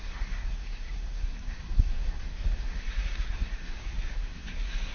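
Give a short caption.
Water rushing and splashing along a sailboat's hull as it moves through the sea, in washes that swell and fade, with wind buffeting the microphone as a low rumble.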